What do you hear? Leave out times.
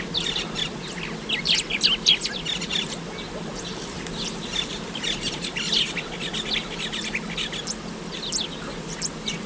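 Small birds chirping and twittering in quick, high runs of calls.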